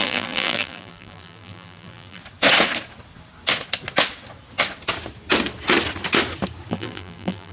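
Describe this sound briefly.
Bamboo poles knocking and clattering as they are set down on a pile.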